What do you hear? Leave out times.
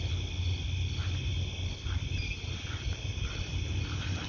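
Night insect chorus: crickets and other insects keep up a steady high trill, with one regular pulsing chirp over it. Beneath it runs a steady low rumble.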